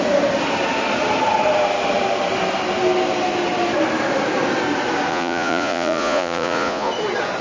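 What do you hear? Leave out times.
Electric commuter train pulling into a station platform.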